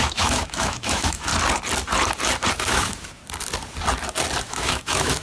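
White slime being kneaded and pressed by hand on a tabletop: a quick, irregular run of sticky crackles and pops that starts just after the beginning.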